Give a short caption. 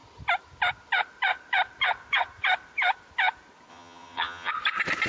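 Turkey calling.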